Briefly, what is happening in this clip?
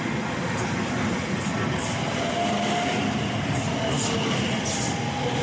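Class 345 electric multiple unit running on the line.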